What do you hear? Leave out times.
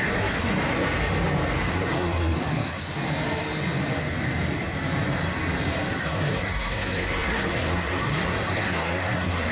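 Train of railway boxcars rolling past close by: a steady heavy rumble of steel wheels on the rails, with brief high-pitched wheel noise now and then.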